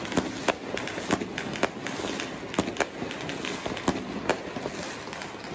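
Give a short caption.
Continuous barrage of fireworks and firecrackers.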